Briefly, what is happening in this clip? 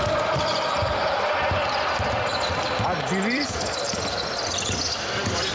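Basketball dribbled on a hardwood court in a large hall: a run of low bounces as the ball is brought up the floor.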